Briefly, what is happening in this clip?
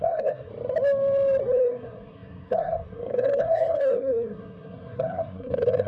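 Dove cooing.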